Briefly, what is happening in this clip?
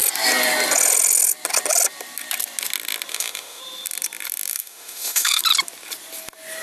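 A hacksaw cutting into the metal can of a Trustfire 18650 lithium-ion cell.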